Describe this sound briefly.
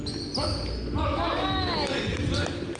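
Basketball game sounds in a reverberant gym: the ball bouncing on the hard floor in repeated thuds, sneakers squeaking in short high chirps, and players' indistinct voices calling out.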